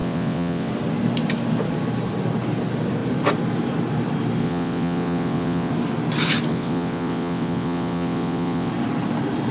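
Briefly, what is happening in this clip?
A steady, high insect chorus with runs of faint, evenly pulsed chirps beneath it. A few brief knocks break in.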